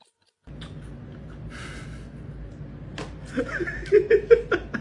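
A person's soft, stifled laughter in short bursts, mixed with clicks, over a low steady hum. A brief rustle comes about two seconds in.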